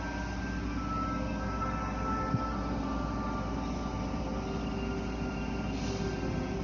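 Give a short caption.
Automatic car wash machinery running, heard from inside the car: a steady low rumble with water spray and brushes washing over the car, and a few brief hissing surges of spray.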